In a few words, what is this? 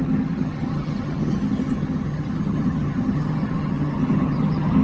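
drone noise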